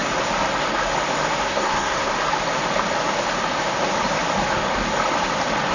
TaoMi River, 紙寮坑桃米里 - The sound of the river
Insect sounds, The sound of the river, The sound of thunder
Zoom H2n MS+XY +Spatial audio
Nantou County, Taiwan, 27 July 2016, 15:58